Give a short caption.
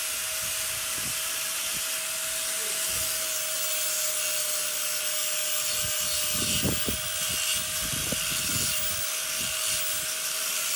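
Angle grinder running steadily with a constant whine while grinding on the rusty steel of a transplanter's wheel arm.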